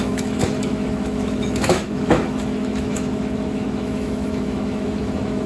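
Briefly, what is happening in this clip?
Sawmill machinery running at a steady pitch.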